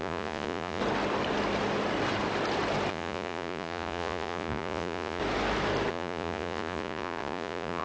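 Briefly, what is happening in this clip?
Motor cruiser under way: the engine hums steadily under a wash of water rushing past the hull and wind on the microphone.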